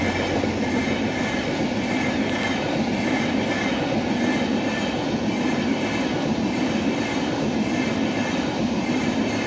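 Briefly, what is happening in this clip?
LHB passenger coaches passing close by at speed: a steady rush and rattle of steel wheels on the rails.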